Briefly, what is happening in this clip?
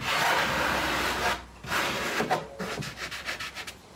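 Flat trowel scraping over waterproofing fabric on a foam shower pan as the fabric is pressed and smoothed into place.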